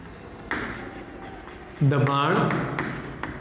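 Chalk writing on a chalkboard: a soft scratching with light taps as strokes start, a few more sharp taps near the end. A man's voice draws out a brief syllable just past the middle.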